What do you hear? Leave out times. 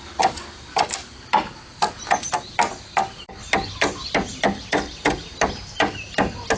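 Hatchet chopping and shaping wooden boat planks by hand.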